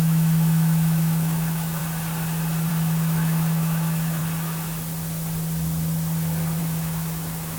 Rue Jean Jaurès, Haspres, France - Haspres - Département du Nord - église St Hugues et St Achere - Tintements.
Haspres - Département du Nord
église St Hugues et St Achere
Tintements.
France métropolitaine, France, 19 April